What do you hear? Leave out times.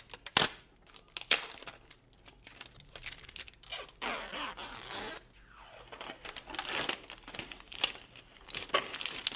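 Clear protective plastic film being peeled off a new graphics card's backplate: a series of short crackling tears and crinkles, with clicks of the card being handled.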